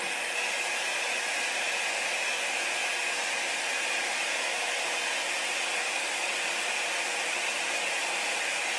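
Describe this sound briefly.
Small handheld blow dryer running steadily, a loud even blowing with a constant whine in it, drying freshly applied chalk paste.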